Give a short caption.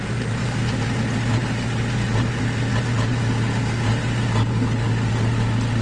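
Crawler dozer's diesel engine running steadily under load as the blade pushes dirt, heard from inside the cab, its pitch rising and falling slightly, with a few faint knocks.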